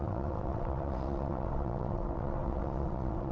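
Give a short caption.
Steady rush of wind over a bike-mounted camera's microphone, with tyre noise from a bicycle rolling on asphalt.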